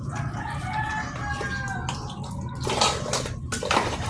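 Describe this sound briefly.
Low-pressure tap water running and splashing into basins as dishes are rinsed by hand, with clinks and knocks of dishware and plastic basins.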